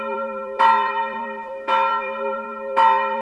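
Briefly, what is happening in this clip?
A single swinging church bell tuned to A-sharp (Ais1) is rung alone.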